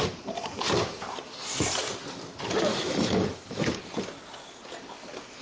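A white plastic treat container being handled, giving a few sharp knocks and rustles, the loudest about half a second in, with a dog sniffing and nosing at it. The sounds thin out near the end.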